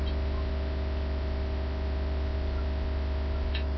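Steady low electrical mains hum, with a few faint light clicks from a small toy car being handled.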